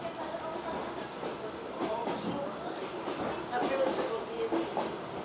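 DR1A diesel multiple unit running along the line, heard from inside the carriage, with passengers' voices in the background.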